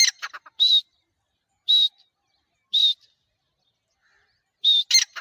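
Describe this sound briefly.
Grey francolin calling.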